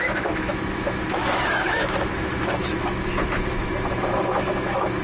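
A cordless drill/driver whirring briefly as a pulley is fastened onto a sewing machine shaft, with a few light metal clicks and taps, over a steady low hum.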